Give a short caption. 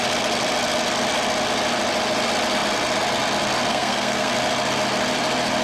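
Nitro drag-racing car's engine running at a steady idle.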